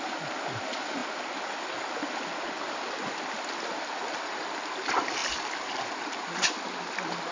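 Shallow stream water running and splashing as a cast net is hauled up, water streaming and dripping out of the mesh back into the stream. A couple of sharper splashes come about five and six and a half seconds in.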